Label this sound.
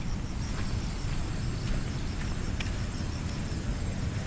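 footsteps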